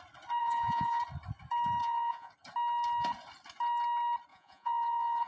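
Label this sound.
train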